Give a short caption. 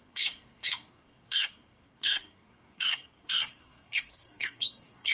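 Long-tailed shrike (cendet) singing.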